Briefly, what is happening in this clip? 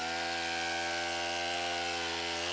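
Stihl MS070 two-stroke chainsaw running steadily while ripping a coconut log lengthwise into lumber. Its engine pitch dips briefly and recovers many times as the chain bites and the engine takes the load.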